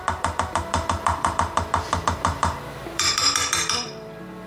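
A spoon knocking vegan ranch out of a plastic measuring cup into a glass baking dish: a quick, even run of taps, about seven a second, for nearly three seconds. Then, a little past the middle, a brief cluster of higher, ringing clinks.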